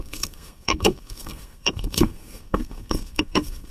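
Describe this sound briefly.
Pestle pounding garlic in a mortar: scattered knocks.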